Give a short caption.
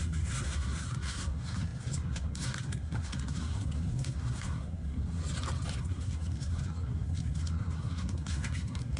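Paper and candy-bar wrapper rustling and crinkling in the hands, in many short scratchy rustles, over a steady low hum.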